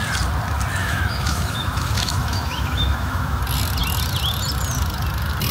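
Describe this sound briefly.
Gravel bike being ridden, a low steady rumble of tyres rolling, with a few faint bird chirps.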